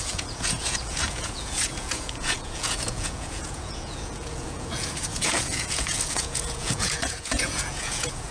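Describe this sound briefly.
Hands working PVC fittings onto a pool pump while the cement is wet: scattered clicks and knocks of hard plastic.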